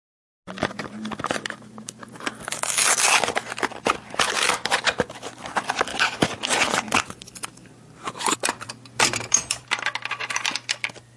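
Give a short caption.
A 35 mm film camera being loaded by hand: a series of sharp mechanical clicks and snaps, with scraping and rustling as the film is drawn from its cassette and threaded onto the take-up spool, separated by short pauses.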